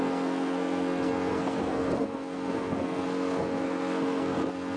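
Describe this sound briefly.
Small boat's motor running steadily underway, with two brief dips in level.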